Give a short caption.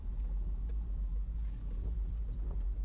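Steady low rumble of a 2003 Subaru Forester driving down a rough, snow-covered track, picked up by a camera mounted on the outside of the car.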